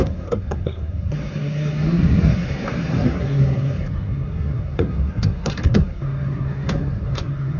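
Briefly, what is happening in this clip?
Gas pump fuelling a car.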